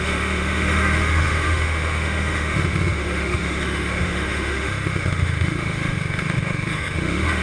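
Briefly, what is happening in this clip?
Small single-cylinder four-stroke ATV engine under way on a dirt road.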